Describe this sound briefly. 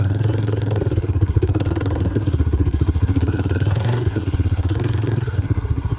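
Stock Can-Am DS250 ATV's single-cylinder four-stroke engine running loud at low speed under the rider's throttle.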